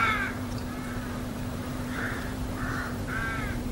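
Crows cawing, about five caws spread across a few seconds, the first the loudest. A faint steady low hum runs underneath.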